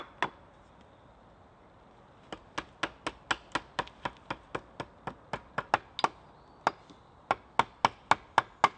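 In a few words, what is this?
wood striking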